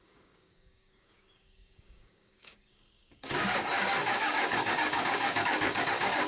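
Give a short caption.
Low background with a couple of faint clicks.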